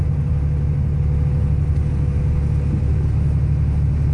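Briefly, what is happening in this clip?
Steady low drone of a car being driven, heard from inside the car: engine and road noise without change in pace.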